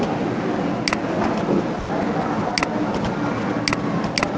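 Computer mouse clicking: six sharp single clicks at irregular intervals, roughly a second apart, two of them close together near the end.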